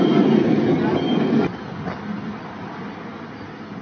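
Narrow-gauge railway coaches rolling past close by, their wheels running on the rails. The loud rolling noise drops suddenly about one and a half seconds in as the last coach clears, leaving the quieter sound of the train moving away.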